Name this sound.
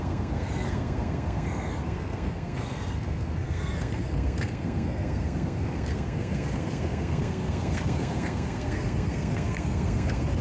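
ocean surf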